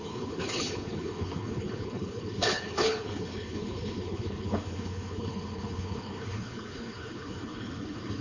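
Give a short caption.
Steady low mechanical rumble.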